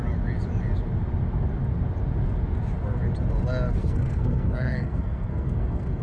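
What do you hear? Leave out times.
Road and engine noise inside a moving car's cabin at highway speed: a steady low rumble, with a few brief voice sounds over it.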